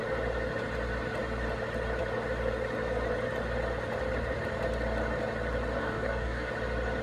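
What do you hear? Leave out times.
Heavy tow truck engine running steadily at a held speed.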